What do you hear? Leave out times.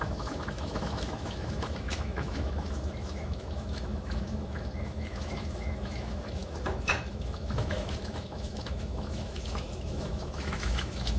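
Thick creamy sauce stirred in a stainless skillet with a silicone spatula: soft wet squelching and simmering, with scattered light clicks and scrapes of the spatula on the pan. A low steady hum sits underneath.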